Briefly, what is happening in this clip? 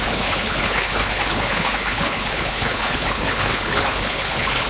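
Motorboat cruising across a lake: a steady engine drone mixed with the rush of water along the hull, unbroken throughout.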